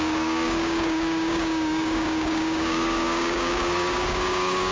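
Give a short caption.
Small-displacement supersport race motorcycle engine held at high revs under hard acceleration. Its pitch creeps upward.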